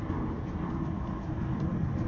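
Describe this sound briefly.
Jet airliner passing overhead.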